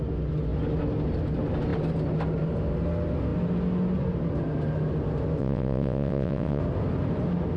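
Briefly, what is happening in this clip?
Rally car's engine running at a fairly steady pitch under way on a gravel road, heard from inside the cabin, over a rumble of tyres on dirt with scattered clicks and knocks.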